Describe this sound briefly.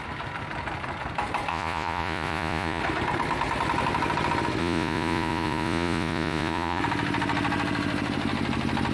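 Dongfeng S1115 single-cylinder diesel engine being hand-crank started.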